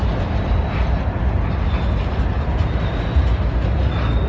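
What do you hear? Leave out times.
Freight cars of a CSX manifest train (tank cars and covered hoppers) rolling past, a steady low rumble with scattered clicks of wheels over the rail joints.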